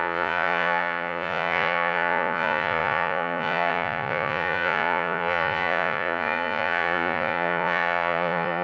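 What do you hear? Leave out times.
Eight swinging church bells ringing together in a full peal, tuned to F sharp, A, C sharp, E, F sharp, G sharp, A and B. Their strikes overlap in a dense, continuous ringing that holds a steady level without pause.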